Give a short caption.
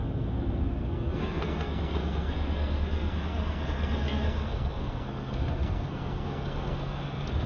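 Steady engine and road noise heard from inside the cabin of a moving vehicle, with a low hum that shifts in pitch a few times.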